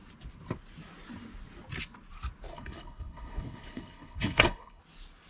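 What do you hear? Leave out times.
Handling noise as a strap and buckle are worked around a Campingaz gas bottle in a cramped wooden storage compartment: rubbing and scattered clicks and knocks.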